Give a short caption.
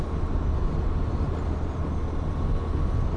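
1999 Suzuki Hayabusa's inline-four engine running at a steady cruise on the road, heard from on the bike with a constant rush of road and wind noise. The level stays even, with only slight rises and falls in engine pitch.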